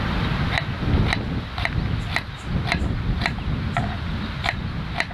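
A knife slicing a small pink onion on a wooden chopping board. The blade taps the board about ten times in an even rhythm of roughly two strokes a second.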